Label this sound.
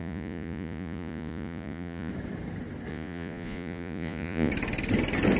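vehicle engine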